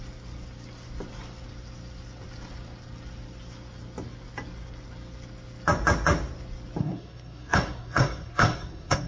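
A kitchen utensil knocking sharply against cookware: three quick knocks about five and a half seconds in, then four more at about half-second intervals.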